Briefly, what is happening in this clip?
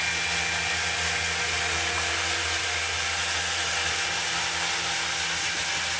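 Hand-held Flex electric wet polisher running steadily.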